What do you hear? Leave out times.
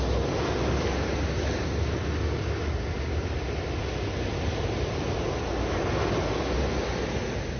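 Sea waves breaking and washing up a beach, the surf rising and easing as the waves come in and draw back. Wind rumbles on the microphone underneath.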